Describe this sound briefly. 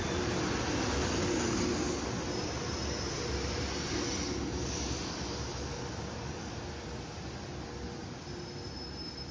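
Freight train hauled by a JR Freight EH200 electric locomotive running past.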